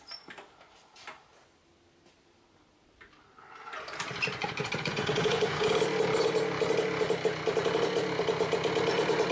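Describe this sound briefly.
A few scattered clicks and knocks.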